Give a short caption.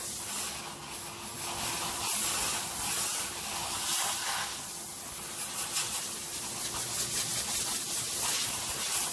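Hand sanding of body filler on a car panel.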